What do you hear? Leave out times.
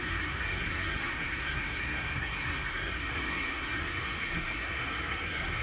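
Honda scooter engine running steadily at cruising speed, with wind and road noise.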